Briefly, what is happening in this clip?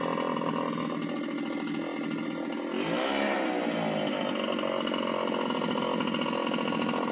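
Gas-powered backpack leaf blower running steadily at high throttle, blowing chaff out of a hay baler.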